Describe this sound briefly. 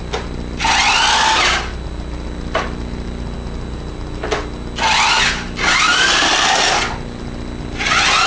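Small electric gear motors of a Dickie Toys RC forklift whirring in about nine short bursts, each rising in pitch as the motor spins up, over a steady low hum.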